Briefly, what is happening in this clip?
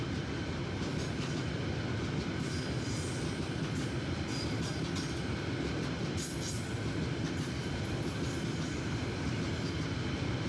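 Mixed freight train's wagons rolling past, a steady heavy rumble of steel wheels on the rails with clicking over the rail joints and a few thin high wheel squeals.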